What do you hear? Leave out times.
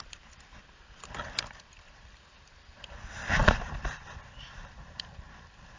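Fishing gear being handled aboard a plastic kayak: scattered knocks and rustles.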